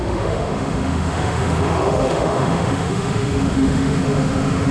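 Hand-held gas blowtorch burning with a steady hiss, its flame heating the bead of a hardened old truck tyre to soften the rubber.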